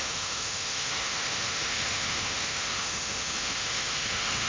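Potato-and-dill bhaji frying in hot oil in a kadhai over a high flame, a steady sizzling hiss as a spatula stirs it.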